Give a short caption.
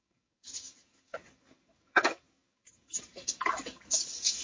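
A few sharp, separate knocks.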